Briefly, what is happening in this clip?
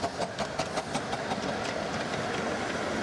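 RH&DR 15-inch-gauge steam locomotive pulling a train of coaches out of the station and passing close by, wheels clicking rhythmically over the rail joints.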